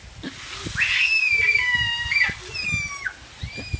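High-pitched squeals from young children playing in a lawn sprinkler: a long held shriek, then a shorter one about three seconds in, and another starting near the end.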